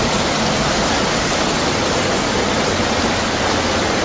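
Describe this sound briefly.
Fast-flowing floodwater rushing past in a steady, even wash of water noise.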